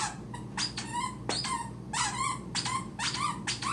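A dog whining in a string of short, high-pitched cries, about three a second.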